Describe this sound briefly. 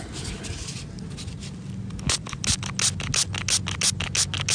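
Hand-held trigger spray bottle squirting a dirt-crusted coin.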